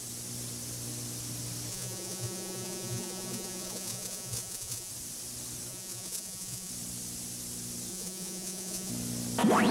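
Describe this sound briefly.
Steady hiss with a low electrical hum underneath. It is the background noise of an analog off-air TV recording while the broadcast sound is silent.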